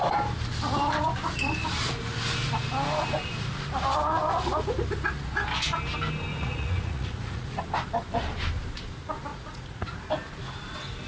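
Chickens clucking in a coop, in short bursts, with a few sharp clicks and knocks from the wire-mesh coop door being handled.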